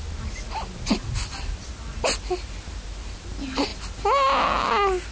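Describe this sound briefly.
Sleeping newborn baby making a few short faint squeaks.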